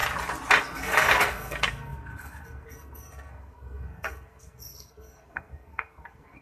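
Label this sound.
plastic lenses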